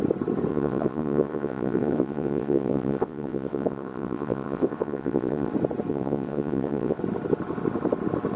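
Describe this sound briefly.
Ventisol New 50 cm wall fan running steadily on its lowest speed with a borrowed Ventisol Turbo 6 turbo-style blade: an even rush of moving air with a steady hum of several tones over it.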